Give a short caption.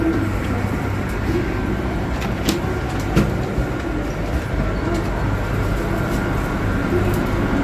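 Interior noise of a KiHa 261 series diesel railcar at a station platform: a steady low rumble.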